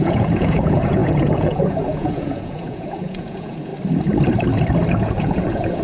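Scuba regulator exhaust underwater: a diver breathing out through a regulator, the bubbles gurgling. There are two long exhalations, the first starting just after the start and the second about three and a half seconds in, with a quieter pause for the in-breath between them.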